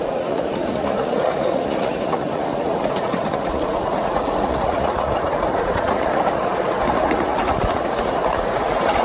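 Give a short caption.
A 1-inch-scale ride-on miniature train running along its track, heard from a riding car: a steady rolling rattle of small wheels on the rails, with scattered clicks from the rail joints.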